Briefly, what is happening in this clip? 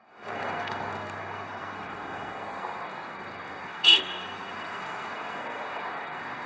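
Heavy diesel trucks driving past on a street.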